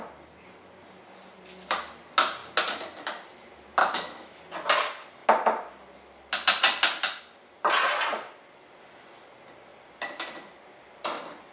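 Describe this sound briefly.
Metal tongs and a spoon clinking and scraping against a roasting pan and glass canning jars as cooked onions are dished into the jars. Irregular clusters of sharp clinks.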